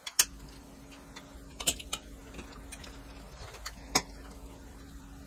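A few faint, sharp metal clicks, about four spread over the few seconds, as pliers grip and work the rusty locking ring holding a clutch slave cylinder into the gearbox. A faint steady hum runs underneath.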